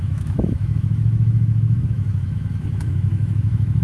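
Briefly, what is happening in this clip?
Car cabin noise while driving: a steady low engine and road drone.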